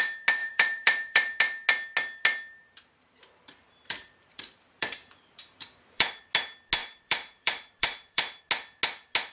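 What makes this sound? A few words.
hammer on anvil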